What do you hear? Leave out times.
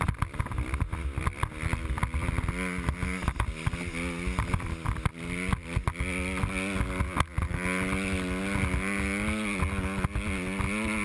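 Dirt bike engine running under way, its revs rising and falling over and over as the throttle is worked.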